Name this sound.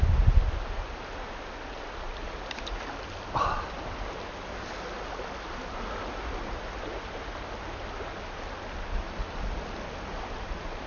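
river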